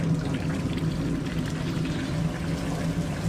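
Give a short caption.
Water running steadily from a tap into a sink, over a steady low hum, with a couple of short knocks.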